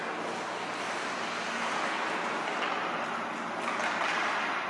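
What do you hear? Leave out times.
Ice hockey rink sound: a steady scraping haze of skates on the ice, with a few sharp clacks of sticks and puck.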